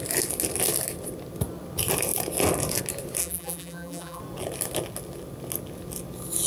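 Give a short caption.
Clear plastic sandwich wrap crinkling and tearing in irregular bursts as it is pulled open by hand.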